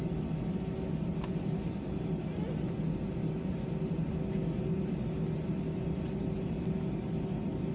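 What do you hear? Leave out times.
Airbus A320 jet engines and the rumble of its wheels on the runway, heard from inside the passenger cabin as the jet rolls along the runway for takeoff.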